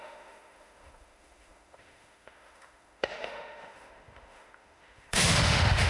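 Three firecracker bangs. A sharp crack comes right at the start and a second about three seconds in, each fading off. A much louder blast comes near the end and rings on as it dies away.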